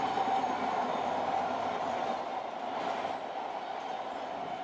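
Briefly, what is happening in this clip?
MARTA electric rapid-transit train running on the rails.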